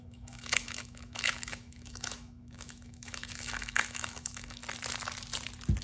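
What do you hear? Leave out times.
Clear plastic wrapping being peeled and torn off a Yu-Gi-Oh! trading-card deck.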